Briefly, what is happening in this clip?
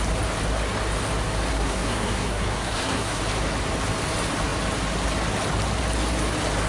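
Gusty wind buffeting the camera microphone in a steady, fluctuating low rumble, with a faint steady hum underneath.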